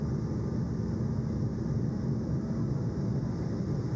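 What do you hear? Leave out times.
Steady cabin noise inside an Embraer E190 airliner on approach to land: the low hum of its General Electric CF34 turbofans and air rushing past the fuselage, with a few faint steady tones over it.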